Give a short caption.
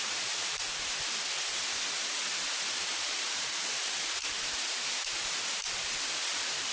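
Steady high hiss throughout, with a few short clicks and taps.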